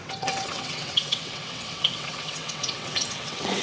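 Thinly sliced shallots sizzling in hot corn oil in a cast iron Dutch oven: a steady hiss with scattered small pops, and a light clink near the start.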